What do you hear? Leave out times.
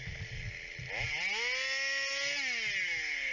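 Stihl 021 two-stroke chainsaw idling.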